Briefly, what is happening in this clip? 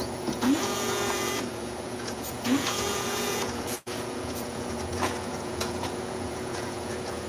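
Automatic jar labeling machine running.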